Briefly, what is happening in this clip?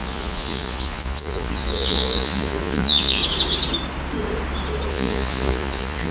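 Small garden birds chirping and singing in short scattered calls and trills.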